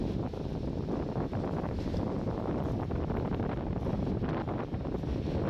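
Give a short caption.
Strong wind buffeting the microphone, a loud, continuous low rumble, with surf breaking behind it.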